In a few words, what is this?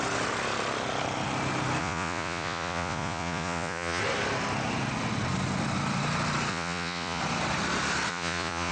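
quad bike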